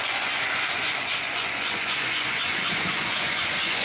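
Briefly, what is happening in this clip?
Vintage American Flyer toy trains running on tinplate track: a continuous rattling clatter of small wheels over rail joints with the whir of their electric motors. The loudness swells and eases as the trains pass nearer and farther.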